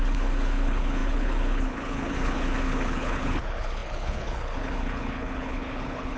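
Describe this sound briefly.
Semi truck on the move: steady engine and road noise that changes abruptly several times.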